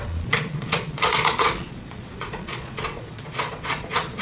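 Light metallic clicks and taps from large M12 nuts being spun off their bolts by hand. The clicks come in irregular little runs from about half a second in.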